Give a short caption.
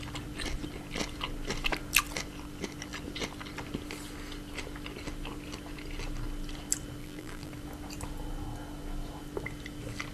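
A person chewing a mouthful of food close to a small microphone.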